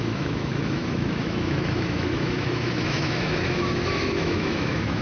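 Steady low rumble of outdoor street noise, like traffic running nearby, with no clear single event.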